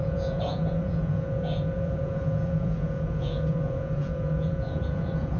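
Freight locomotive running, heard inside the driver's cab: a steady low rumble under a constant hum of several held tones, with scattered short high-pitched clicks and squeaks.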